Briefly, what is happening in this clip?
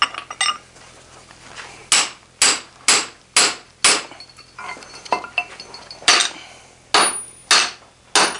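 Hand hammer and sledgehammer striking a red-hot steel hammer-head blank on an anvil.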